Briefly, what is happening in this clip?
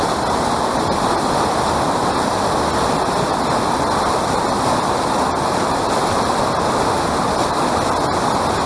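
Fast river water rushing over rocks in a small whitewater cascade close to the microphone: a steady, loud rush.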